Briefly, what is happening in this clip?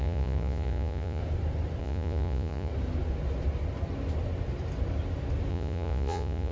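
Scania K410EB coach on the move, its engine and road noise a steady low rumble.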